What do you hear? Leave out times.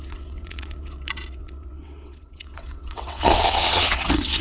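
Close-miked crunching and chewing of a crispy panko-breaded pork cutlet (donkatsu), dense crackles with a few louder crunching bites. A steady low mechanical hum runs underneath: the machine noise that was recorded by mistake.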